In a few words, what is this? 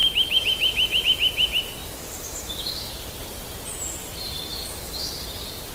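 bird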